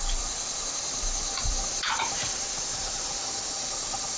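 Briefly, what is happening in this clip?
A steady, high-pitched insect chorus with scattered short, sharp clicks and ticks.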